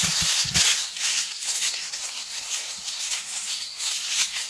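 Footsteps of goats and a walker rustling and crunching through dry fallen leaves and grass in an irregular patter, busiest in the first second.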